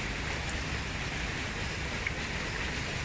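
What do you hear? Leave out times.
Steady rain falling on the surface of a pond, an even hiss of drops on water.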